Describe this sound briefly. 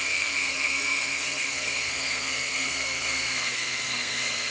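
Cordless drill whining steadily as it spins a cutting tool in the servo bore of a Ford 5R55-series transmission case.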